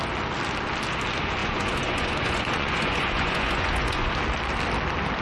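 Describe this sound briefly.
Steady rain hiss dotted with scattered sharp ticks.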